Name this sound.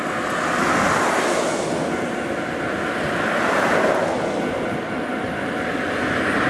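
road traffic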